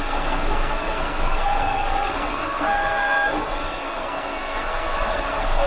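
3D printer running a print: its stepper motors whine in short tones that jump from pitch to pitch as the print head moves, over a steady mechanical whir.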